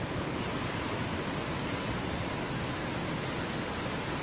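Waterfall in full flow, cascading down over several rock tiers: a steady rush of falling water.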